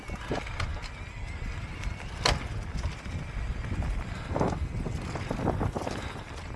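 Wind buffeting the microphone over the rumble of mountain-bike tyres on a dirt trail, with scattered knocks and rattles from the bike jolting over bumps. There is one sharp click about two and a half seconds in.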